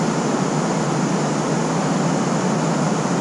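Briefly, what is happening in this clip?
Steady faint hiss of outdoor background noise.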